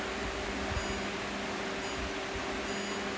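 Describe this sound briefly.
Running klystron microwave test bench equipment: a steady low electrical hum.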